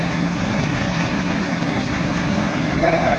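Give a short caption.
John Deere 5310 diesel tractor engine running steadily under load, pulling a Happy Seeder through loose paddy straw, with crunching and crackling from the straw being worked.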